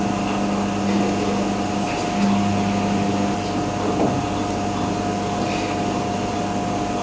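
Steady low electrical hum and hiss from the recording setup, with a couple of faint clicks.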